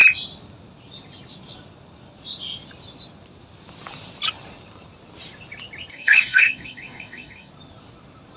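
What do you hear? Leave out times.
Yellow-vented bulbul singing.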